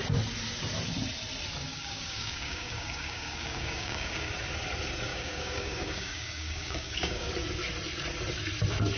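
Kitchen tap running into a burnt stainless-steel frying pan in a steel sink, the water splashing steadily as the pan is rinsed. There are a few light knocks near the start and toward the end.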